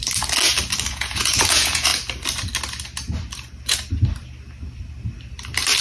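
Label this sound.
plastic wrapper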